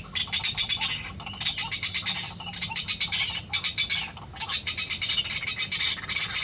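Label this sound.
waterhen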